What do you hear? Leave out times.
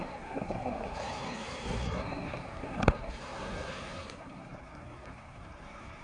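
Scuba diver breathing through a regulator underwater.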